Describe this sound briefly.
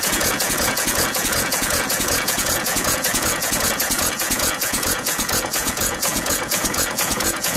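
John Deere 1 1/2 hp Type E single-cylinder hit-and-miss engine, on battery and low-tension coil ignition, running steadily with an even run of exhaust beats, firing on almost every cycle.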